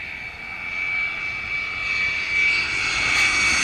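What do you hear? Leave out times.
Turbofan engines of a twin-engine jet airliner on landing approach: a high whine with several steady tones over a rushing noise, growing steadily louder as the plane comes in low toward overhead.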